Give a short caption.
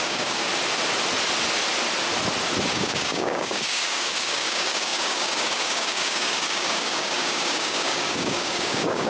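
Heavy rain pouring down in a strong wind, a steady loud hiss.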